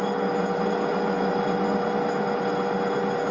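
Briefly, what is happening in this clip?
A few faint knocks.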